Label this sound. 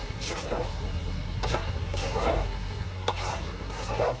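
ladle stirring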